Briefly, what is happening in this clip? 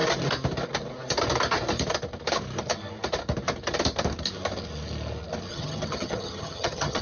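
Two Beyblade X tops, Tyranno Beat 4-80 Rush and Knight Mail 9-60 Free Ball, spinning in a plastic stadium: a steady whirring rattle of their tips on the floor.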